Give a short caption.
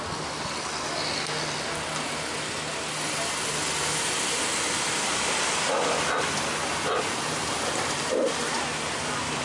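Street traffic: cars passing close by, a steady rush of road and engine noise.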